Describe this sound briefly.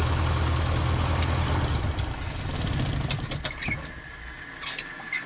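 Light aircraft's piston engine idling, heard from inside the cockpit.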